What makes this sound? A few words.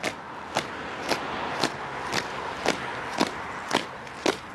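marching footsteps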